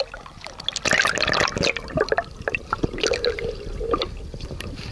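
Lake water sloshing, gurgling and dripping against a waterproof camera held at the waterline, which dips below the surface partway through.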